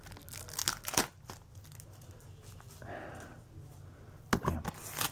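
Plastic shrink wrap crinkling and tearing as it is peeled off a Blu-ray case, in irregular crackles and a few sharp snaps.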